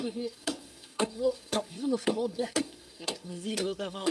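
Machete chopping into a bamboo pole in steady strokes, about two a second, with crickets chirring steadily underneath.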